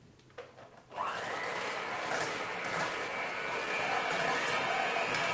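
Electric hand mixer switching on about half a second in and running steadily, its twin wire beaters whisking egg yolks and sugar in a stainless steel bowl. Before it starts there is a light knock, and the beaters give off light ticks as they run.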